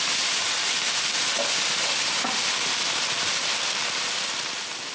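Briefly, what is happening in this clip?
Onions, peppers and tomato sauce sizzling in a frying pan while being stirred with a wooden spatula.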